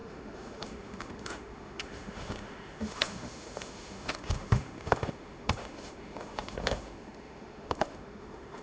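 Handling noise: scattered light clicks and a few dull knocks while a shrink-wrapped trading-card box is held and turned close to the phone, busiest in the middle.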